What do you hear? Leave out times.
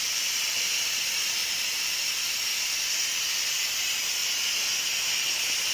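Electric pressure cooker venting steam through its pressure-release valve after cooking: a steady hiss that does not let up. This is the manual release of the built-up pressure before the lid can be opened.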